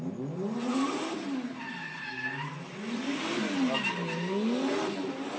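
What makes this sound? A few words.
drift car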